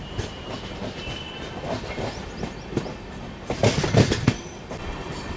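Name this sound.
train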